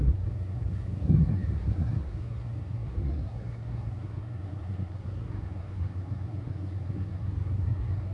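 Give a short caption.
Freight train of loaded tank cars rolling past, a steady low rumble.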